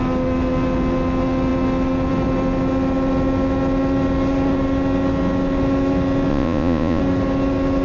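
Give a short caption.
Yamaha MT-09 inline three-cylinder engine with a full exhaust, accelerating at full throttle on a top-speed run, with wind rushing over the microphone.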